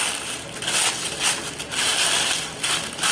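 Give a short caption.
Thin white tissue paper or wrapping crinkling and rustling in irregular bursts as it is handled and folded.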